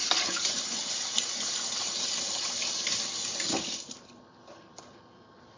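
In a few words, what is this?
water tap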